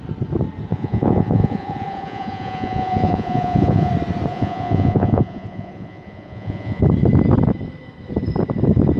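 Southern Class 377 Electrostar electric multiple unit passing close by. Its traction motors give a whine that falls steadily in pitch, while the wheels clatter over rail joints in clusters of knocks.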